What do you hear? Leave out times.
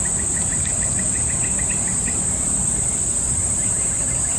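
Insects droning steadily at a high pitch.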